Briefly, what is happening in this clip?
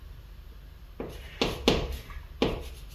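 Chalk writing on a chalkboard: runs of quick, sharp taps and short scrapes as each stroke of a character goes down, with brief pauses between characters.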